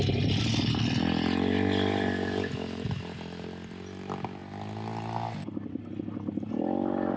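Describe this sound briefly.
Small four-stroke pit bike engine running and revving up and down as the bike is ridden.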